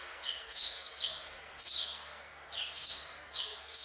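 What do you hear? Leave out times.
Sparrow chirping.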